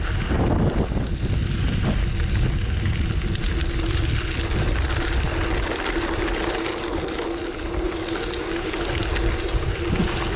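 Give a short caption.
Wind buffeting the microphone of a camera on a moving bicycle, a loud steady rumble mixed with rolling noise.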